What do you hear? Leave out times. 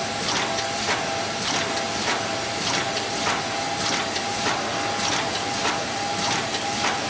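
Automatic four-colour container screen printer running.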